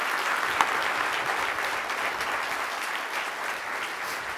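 Audience applauding: many hands clapping in a dense, steady patter that slowly eases off, with one sharp click a little under a second in.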